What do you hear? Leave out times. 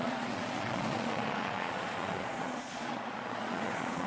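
A pack of hobby stock dirt-track race cars running hard around the track. The engines blend into one loud, continuous sound.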